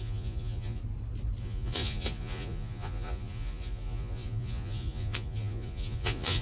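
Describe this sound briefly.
Bare hands pressing and smoothing wet clay, with soft irregular rubbing and patting throughout. There are a few sharp clicks.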